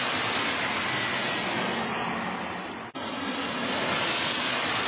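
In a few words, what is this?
jet engine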